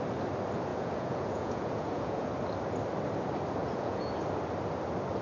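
Steady wind through a pine forest, an even rush with no distinct gusts. A few faint high chirps sound briefly now and then.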